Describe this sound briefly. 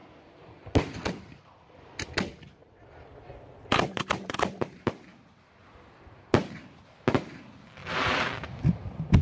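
Consumer aerial firework shells launching from mortar tubes and bursting in an irregular string of sharp bangs, some in quick clusters.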